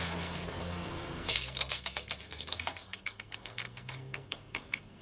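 Plastic lid being pressed and snapped onto a plastic cup of iced tea: a quick run of crisp clicks from about one and a half seconds in until near the end, over a faint low hum.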